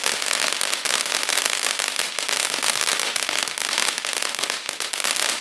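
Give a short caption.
Flashing Fireworks Tutti Frutti ground fountain spraying sparks: a loud, dense hiss with rapid crackling.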